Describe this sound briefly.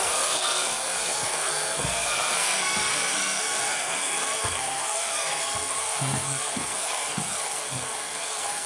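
Cordless electric stick sweeper running on carpet: a steady high motor whine that wavers slightly in pitch as the head is pushed back and forth, with a few soft knocks.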